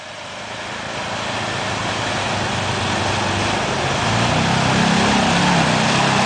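KYMCO MXU 500 quad's single-cylinder engine running as the ATV ploughs through a flooded stream, with water splashing and surging around its wheels. The sound grows louder as it approaches, the engine note coming through more clearly about halfway through.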